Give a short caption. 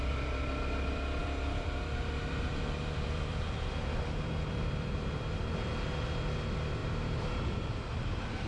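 Suzuki V-Strom 650 XT's V-twin engine running under way.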